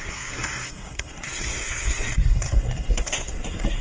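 Light splashing and dabbling of black swans' bills in shallow pond water as koi crowd up to them, heard as scattered small clicks and splashes. Under it is a steady outdoor hiss and a low rumble on the microphone that grows louder in the second half.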